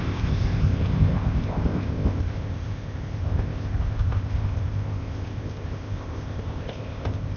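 Steady outdoor street noise: a low, fluctuating rumble under an even hiss, with a few faint clicks.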